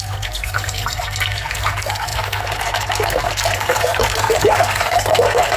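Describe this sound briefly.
Kashmiri chai tea liquor poured from a jug through a steel mesh strainer into a steel pot.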